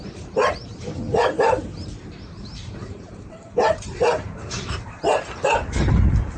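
A dog barking in short, sharp barks, several of them in quick pairs.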